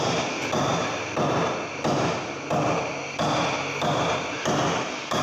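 A hand-held metal tool pecking a plastered wall by hand, one sharp blow about every two-thirds of a second, each followed by a short ringing echo. This is the wall surface being chipped and pocked without a power tool.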